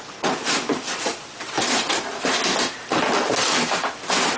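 Cardboard scraping, rustling and knocking as notched cardboard dividers are pushed down into a cardboard box: an irregular run of short scrapes and taps, the loudest about half a second in, three and a half seconds in and near the end.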